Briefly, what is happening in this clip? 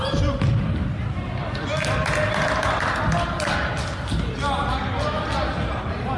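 Futsal ball being kicked and bouncing on a hard gym floor, in scattered thuds, under bouts of calling and shouting voices that carry through the gym.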